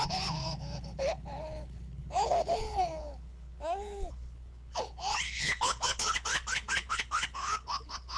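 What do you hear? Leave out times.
Loud, high-pitched laughter in several bursts, some in rapid runs of ha-ha pulses, over a low steady hum.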